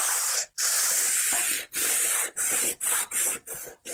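Scouring sponge loaded with Autosol metal polish rubbed back and forth along a steel sword blade lying flat on a table, scrubbing off surface rust and dirt. About seven scrubbing strokes: long at first, then shorter and quicker toward the end.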